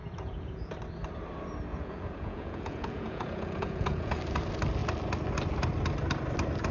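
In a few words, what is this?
scooter engine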